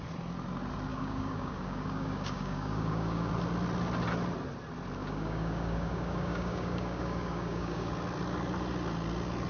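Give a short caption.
JCB backhoe loader's diesel engine working under load, its revs rising and falling again several times. A few sharp knocks come over it.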